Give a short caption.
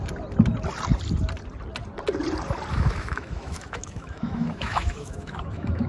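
Wooden paddle strokes of a hand-rowed boat on calm lake water: irregular splashes and drips with occasional knocks.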